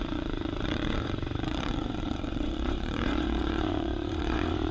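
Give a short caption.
Dirt bike engine running at low revs over a rocky trail, with clattering and knocks as the bike rides over rocks.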